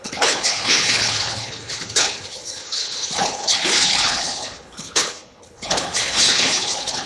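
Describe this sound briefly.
Automatic vertical sachet-packaging machine with a weigher running through its cycles.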